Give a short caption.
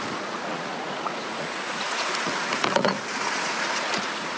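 Water sloshing and lapping against a kayak's hull as it comes in close to shore, with wind noise on the microphone and a few louder splashes.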